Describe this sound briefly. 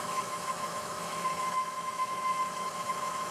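South Bend 10-inch lathe running and cutting a cast-steel governor arm, with a steady high whine while the tool is in the cut.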